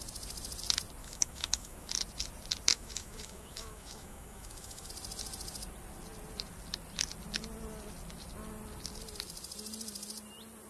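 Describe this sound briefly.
Wild baby hedgehogs crunching and chewing hard food, in bursts of rapid clicks. A high buzz comes and goes behind them.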